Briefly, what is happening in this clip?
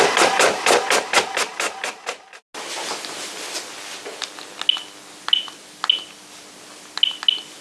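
Inkjet all-in-one printer printing a page.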